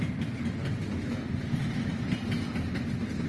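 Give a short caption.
Freight train of double-stack intermodal well cars rolling past at steady speed: a continuous low rumble of steel wheels on rail with clickety-clack over the rail joints.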